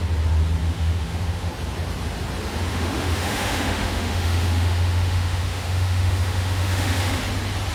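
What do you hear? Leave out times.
Street traffic on a wet road.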